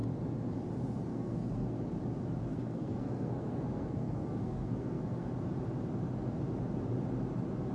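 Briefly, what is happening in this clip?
Road noise of a moving car heard from inside the cabin: a steady rush with a low hum.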